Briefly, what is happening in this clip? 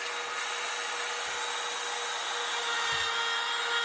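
Makita 18V cordless trim router running steadily, its bit cutting hinge recesses into a wooden door frame along a hinge jig's template. A steady high motor whine carries the whole time.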